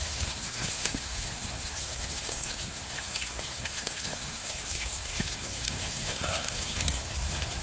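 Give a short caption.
A knife blade scraping and tapping on a thick wooden board, with a few light clicks, over a steady watery hiss.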